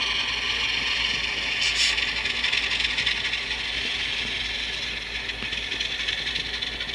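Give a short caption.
Model train passing close by: an L&N model diesel locomotive and its freight cars rolling along the track with a steady rattling hiss of wheels on rail and a motor hum.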